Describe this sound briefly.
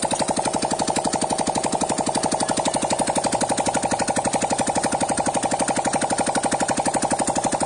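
Yamaha Mio M3 125 scooter's single-cylinder four-stroke engine running steadily with no exhaust fitted, a loud, rapid, even train of pops from the bare exhaust port. This is its first run after a new cylinder block and piston.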